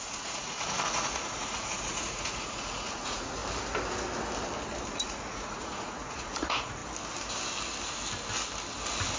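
Skewered pork sizzling on the wire mesh of a small charcoal grill, a steady hiss with scattered crackles as oil and fat drip onto the hot coals. A few sharp pops or clicks stand out, the loudest about six and a half seconds in.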